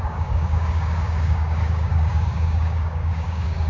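Steady low drone of an engine on the tree-clearing machinery, with an even rushing hiss above it.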